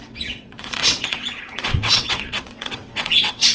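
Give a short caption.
Plastic fork cutting and scraping pancakes against a foam takeout container: a run of short squeaks and scratches, with close-up chewing.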